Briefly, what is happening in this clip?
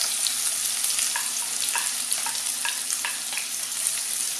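Freshly added chopped onions sizzling in hot oil in a nonstick wok-style kadai, with a steady frying hiss.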